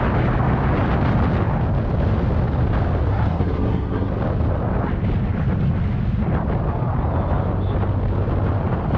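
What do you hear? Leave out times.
Heavy wind buffeting on the microphone of a scooter travelling at about 60 km/h, with the TVS Ntorq 125's single-cylinder engine running underneath as a steady low hum.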